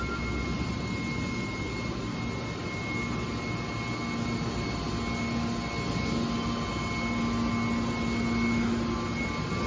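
Hydraulic scrap-metal baler's power unit running, a steady mechanical hum and whir with a low tone that grows stronger about halfway through.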